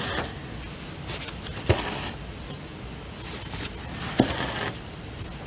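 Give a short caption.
Hand cross-stitching.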